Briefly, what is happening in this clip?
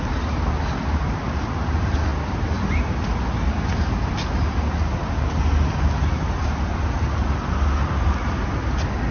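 Steady city background noise with a low rumble, like road traffic, and a few faint clicks.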